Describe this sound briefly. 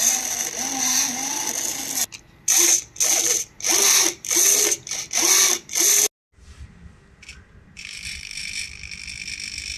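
Small RC hobby servo in a 3D-printed swinging robot whirring as it drives the robot's legs back and forth under manual control from a servo tester.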